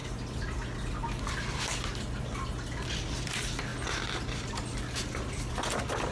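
Pages of a hardcover picture book being handled and turned: a few short paper rustles and taps, scattered and soft, over a faint steady room hum.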